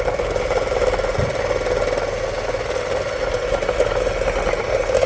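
Electric hand mixer running steadily, its twin beaters whipping soft butter and egg yolk in a stainless-steel bowl; a constant motor hum.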